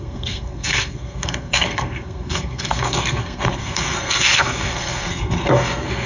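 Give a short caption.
Notebooks and a clear plastic notebook cover being handled.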